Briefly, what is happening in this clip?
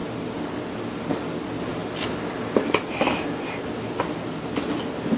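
Puzzle pieces tapping and knocking against an inset puzzle board as a toddler handles and fits them in, a dozen or so short, irregular clicks.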